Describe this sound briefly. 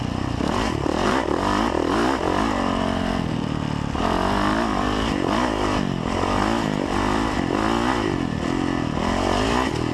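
2010 Yamaha YZ450F dirt bike's 450 cc single-cylinder four-stroke engine being ridden hard, its pitch rising and falling over and over as the throttle is opened and closed.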